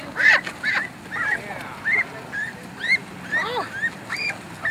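A flock of penned Canada geese calling over one another: many short rising-and-falling calls overlapping throughout.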